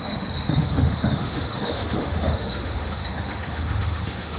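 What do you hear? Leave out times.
Machinery of a snack-food processing line running steadily: electric motors, extruders and conveyors humming together.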